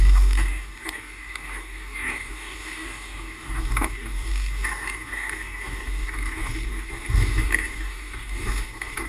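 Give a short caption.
Wind buffeting the deck-mounted camera's microphone in gusts, over water rushing past a sailboat's hull.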